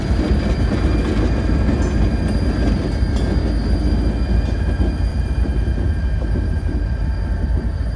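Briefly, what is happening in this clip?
Diesel locomotives rumbling slowly through a grade crossing, a heavy low engine rumble with a steady high-pitched squeal over it.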